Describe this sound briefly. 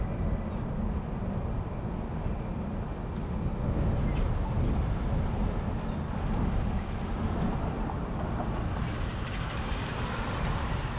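City street traffic heard from a moving bicycle.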